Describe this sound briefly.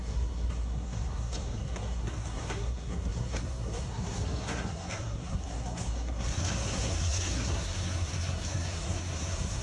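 Freight train of autorack cars rolling past, a steady rumble with wheels clicking over the rail joints.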